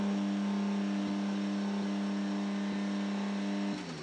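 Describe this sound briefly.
BMW M4 GT3's P58 3.0-litre twin-turbo inline-six idling, stationary.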